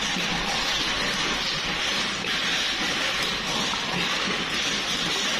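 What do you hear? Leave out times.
A dog chewing and smacking as it eats fried rice off a banana leaf, heard close up as a steady run of small wet clicks and smacks.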